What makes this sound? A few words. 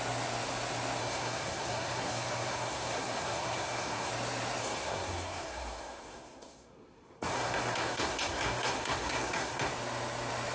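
belt sander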